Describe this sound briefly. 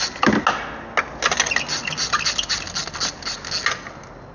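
Ratchet clicking in quick runs as a spark plug socket is turned in an engine's plug well, with scattered sharp metal knocks.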